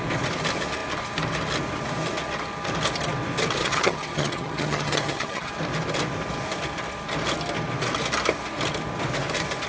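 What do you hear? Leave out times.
A 41-page-per-minute office copier printing a copy job, with a steady whir and fast ticking as sheets feed through and drop into the output tray.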